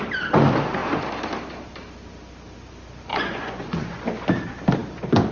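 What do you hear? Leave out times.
Thuds and knocks of a wooden door being handled.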